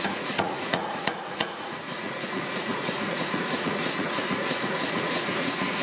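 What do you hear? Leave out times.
Power hammer striking red-hot forklift-tine steel held in tongs between its dies: rapid, repeated blows over the noise of the running machine.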